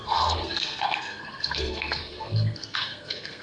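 A hand mixing spice powder and water into a thin masala batter in a bowl: faint, irregular wet sloshing and squelching with small scattered clicks.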